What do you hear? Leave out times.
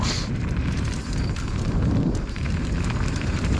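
Wind buffeting the microphone of a mountain bike descending a rough dirt trail, a heavy low rumble with scattered rattles and knocks from the bike.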